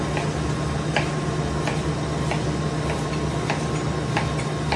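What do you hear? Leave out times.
A chef's knife chopping swordfish loin into cubes.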